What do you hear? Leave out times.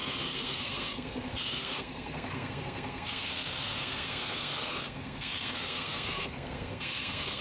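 Spray gun hissing as paint is sprayed onto a mag wheel.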